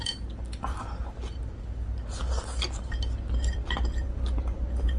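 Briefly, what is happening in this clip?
People chewing food, with scattered clicks and clinks of chopsticks and utensils against plates, over a low steady hum.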